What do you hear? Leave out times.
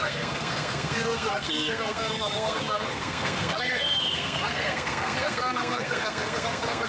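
Speech: a voice talking continuously over low background chatter and noise.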